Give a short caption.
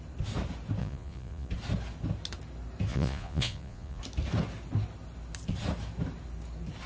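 Small metal air fittings and tools being handled, threaded together and set down on a steel workbench.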